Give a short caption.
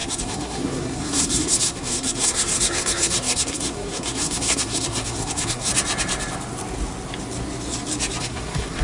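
Felt-tip pen rubbing back and forth on paper as a small area is coloured in, a faint scratchy rasp coming in runs of quick strokes with short pauses between.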